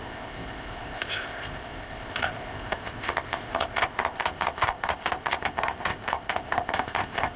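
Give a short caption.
A wooden stirring stick knocking against the sides of a plastic food pan while tomato pizza sauce is stirred.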